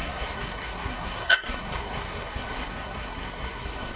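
Truck engine idling steadily, with one very short horn toot about one and a half seconds in.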